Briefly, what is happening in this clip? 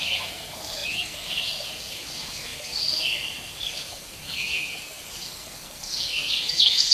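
Birds chirping in a woodland ambience.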